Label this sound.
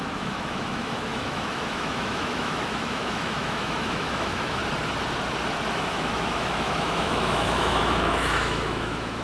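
stream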